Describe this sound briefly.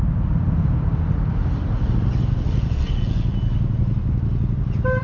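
Steady low drone of motor vehicle engines.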